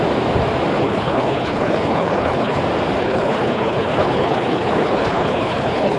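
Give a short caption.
Steady rush of flowing river water, an even, unbroken noise.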